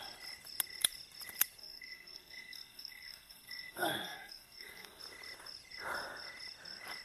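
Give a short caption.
Night insects chirping steadily.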